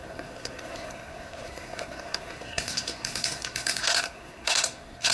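Airsoft rifle firing in short bursts: a rapid clatter of sharp clicks, sparse at first and getting louder and denser in the second half.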